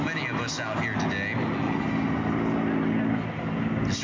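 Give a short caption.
Merlin V-12 engine of a P-51 Mustang in flight, a steady low drone.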